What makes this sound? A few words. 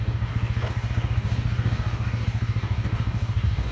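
motorcycle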